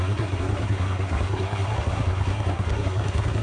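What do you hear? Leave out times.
Hyosung Aquila GV250's air-cooled 250 cc V-twin idling steadily after a cold start.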